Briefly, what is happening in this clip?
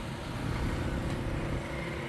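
Urban street traffic noise.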